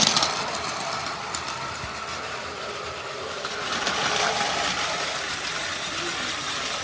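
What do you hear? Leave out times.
Motorized toy Shinkansen running on plastic track: a steady whir of its small motor with the rattle of wheels on the plastic rails, swelling several times as the train comes close and fading as it moves away.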